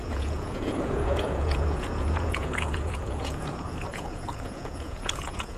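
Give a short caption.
Chewing and mouth sounds from eating a chicken leg piece and biryani by hand: wet smacking clicks scattered throughout.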